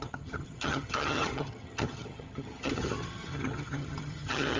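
Cordless Ryobi ONE+ drill turning a 2 3/4-inch hole saw forward through a PVC downspout channel. It runs in several short bursts of motor whine and cutting, the longest and loudest near the end.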